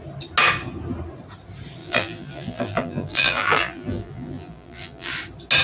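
Thin wooden rolling pin knocking and clacking against the worktop while dough balls are rolled flat on a silicone mat: a handful of sharp clacks, the loudest about half a second in, with soft rubbing between.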